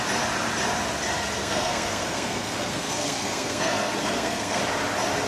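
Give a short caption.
Stick (shielded metal arc) welding on steel pipe: the electrode's arc runs as a steady hiss across the whole sound.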